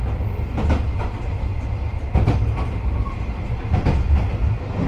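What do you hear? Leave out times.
Inside a 24-series sleeping car of a moving train: a steady low rumble of the running coach, with the wheels clicking over rail joints now and then.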